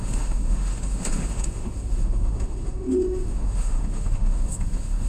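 A car driving slowly, its engine and tyre rumble heard from inside the cabin, with a few light knocks.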